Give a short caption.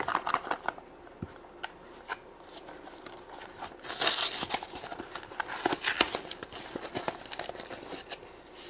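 Packaging of a chocolate surprise egg being torn open and crinkled by hand: the foil wrapper rustles and crackles in irregular bursts.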